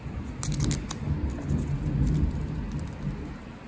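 Thunder rumbling low and rolling, dying away near the end. A few light clicks come about a second in.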